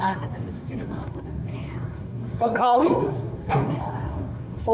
Montreal: Cazalet Theatre - Cazalet Theatre
equipment used: Audio Technica 853a
stereo recording of two actors rehearsing for their performance of Play n 27, put on by the concordia theatre department
QC, Canada, 3 May 2009